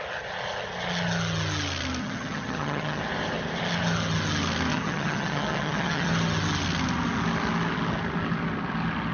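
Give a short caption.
Propeller aircraft engines droning, growing steadily louder from near silence, with the engine note falling in pitch several times as planes pass.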